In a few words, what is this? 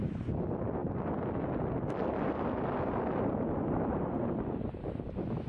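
wind noise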